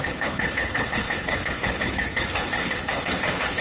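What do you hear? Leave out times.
Hydraulic breaker on a CAT excavator's boom hammering its chisel into a reinforced-concrete bridge deck: a rapid, ringing train of blows over the excavator's running engine.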